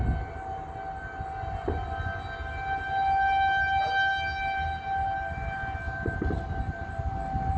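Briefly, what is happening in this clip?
Federal Signal 2001SRN outdoor warning siren sounding a steady wail for a severe thunderstorm warning, its pitch holding nearly level while it swells louder and fades again. A low rumble runs underneath.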